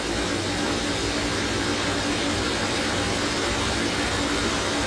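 Steady, even hiss with a low hum underneath, unchanging and with no distinct events: background room or recording noise.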